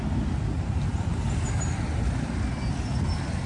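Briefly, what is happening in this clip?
Steady low rumbling outdoor background noise with no speech.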